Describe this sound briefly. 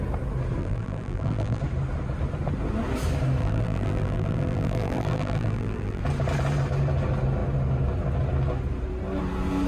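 Car engine heard from inside the cabin while driving.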